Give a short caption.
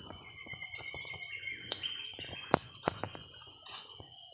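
Insects making a steady high drone.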